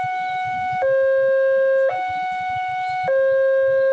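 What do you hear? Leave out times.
Railway level-crossing warning alarm sounding its two-tone signal.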